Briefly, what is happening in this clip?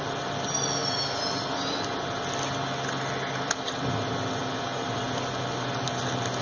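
Scissors snipping crepe paper, faintly: a few soft clicks and brief blade scrapes as scallops are cut, over a steady low hum.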